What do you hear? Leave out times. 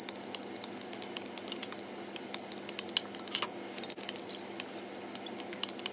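Glass stirring rods clinking against the walls of glass beakers as a solution is stirred.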